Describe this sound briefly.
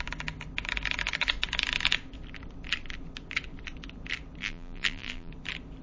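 Bubble75 prototype mechanical keyboard with Pinoko switches, GMK keycaps and EVA foam dampening, being typed on: fast runs of keystrokes with short pauses.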